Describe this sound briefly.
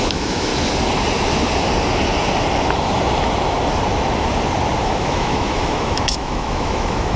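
Loud, steady roar of a waterfall's rushing water and spray, with wind buffeting the microphone.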